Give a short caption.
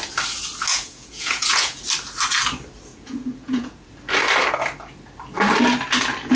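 A person biting, tearing and chewing a sheet of printed paper, in noisy crinkling bursts.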